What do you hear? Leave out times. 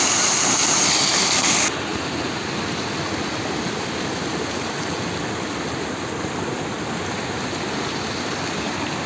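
Small mountain waterfall and stream rushing and splashing over rocks, a steady rush of water.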